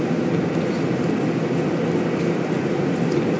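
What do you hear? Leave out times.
Cabin noise inside an Airbus A320 in descent: a steady low rumble of the engines and rushing air, even throughout.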